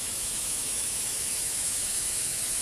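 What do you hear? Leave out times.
Waterfall's falling water making a steady, unbroken hiss.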